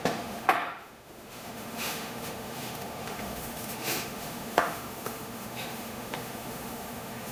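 Kitchen clatter: a few sharp knocks and clinks as things are handled and set down around a stainless steel mixing bowl, over a steady low hum. Near the end a spoon starts stirring buttermilk into biscuit flour in the bowl.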